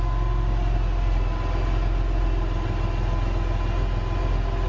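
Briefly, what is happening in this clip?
Power soft top of a 1999 Porsche 911 (996) Cabriolet raising and closing over a steady idle from its 3.4-litre flat-six.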